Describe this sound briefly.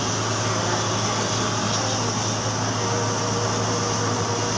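Gas welding torch flame burning with a steady hiss over a constant low hum.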